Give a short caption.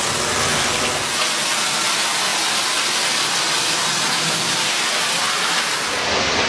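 Water spraying from a hose onto a soaked rug, a steady loud hiss and splash: the first rinse that flushes out loose dry soil and saturates the rug before scrubbing.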